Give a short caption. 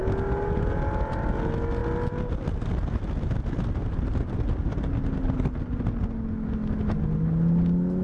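Lamborghini Gallardo Spyder's V10 engine accelerating hard.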